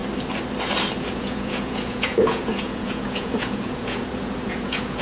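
Chewing and slurping of fried instant ramen noodles, with soft mouth sounds and a few small clicks, over a faint steady hum.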